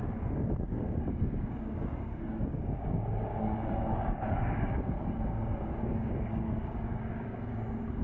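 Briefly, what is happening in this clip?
Two display helicopters flying in formation, their rotors and engines heard at a distance as a steady drone that swells and fades a few times as they manoeuvre.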